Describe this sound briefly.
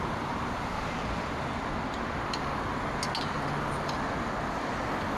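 Steady city street traffic noise from cars passing through an intersection.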